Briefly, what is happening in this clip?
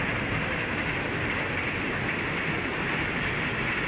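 Diesel-hauled Jaffar Express passenger train passing at about 105 km/h over a low steel-girder bridge: a loud, steady rush of wheels and coaches on the rails.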